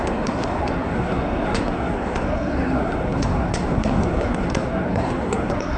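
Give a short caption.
Campfire crackling: the thin twigs piled on the flames snap and pop in sharp, irregular clicks over a steady hiss.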